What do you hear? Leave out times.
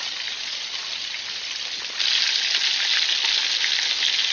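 Fish pan-frying in olive oil, sizzling steadily.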